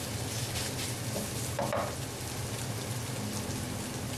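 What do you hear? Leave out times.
Ground pork, garlic and onion sizzling in a nonstick pan while a spatula stirs and scrapes through it, with a few sharp taps of the spatula against the pan.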